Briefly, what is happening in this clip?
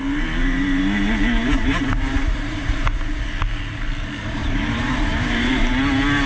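KTM 150 SX two-stroke motocross bike racing, its engine revving up and dropping back again and again as the rider works the throttle.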